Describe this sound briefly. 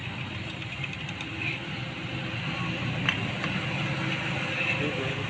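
Steady background hum of running motor vehicles mixed with indistinct voices, with a few faint metal clicks from hand tools on engine parts.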